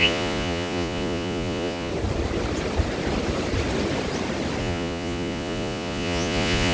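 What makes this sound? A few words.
ambience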